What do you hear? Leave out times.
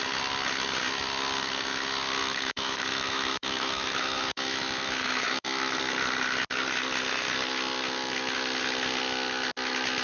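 Makita brushless impact driver on its top speed setting hammering continuously as it drives a large lag bolt into a log through a socket adapter.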